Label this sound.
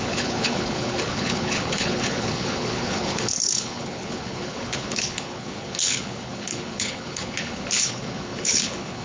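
ratchet wrench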